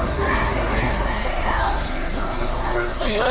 Walking through the town's market, Traffic Sound, Binaural recording, Zoom H6+ Soundman OKM II